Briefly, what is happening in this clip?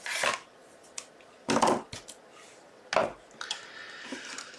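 Rubber stamps, ink pads, scissors and card stock handled on a craft desk.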